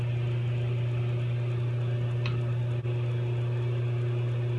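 Steady hiss of a glassworking torch flame, burning evenly with a low steady hum underneath.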